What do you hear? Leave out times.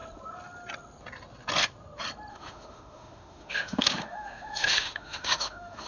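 Chickens clucking and a rooster crowing, over irregular sharp knocks.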